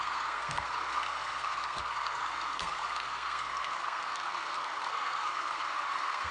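Steady hiss of background room noise, with a few faint soft clicks.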